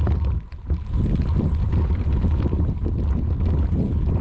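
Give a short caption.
Wind buffeting an action camera's microphone, a heavy steady rumble, with many scattered knocks and rattles throughout.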